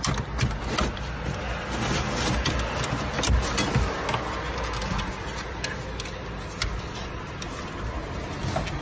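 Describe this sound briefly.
Hands-on car radio removal and wiring work: scattered clicks, knocks and rattles from the metal radio removal keys, the radio unit and its wiring plugs, over a low background rumble.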